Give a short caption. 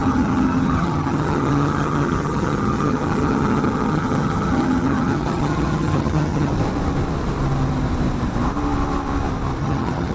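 Single-cylinder Bajaj Pulsar NS200 and Yamaha R15 V3 motorcycle engines riding through a road tunnel, their exhaust note echoing off the walls. The revs rise and fall with throttle and gear changes.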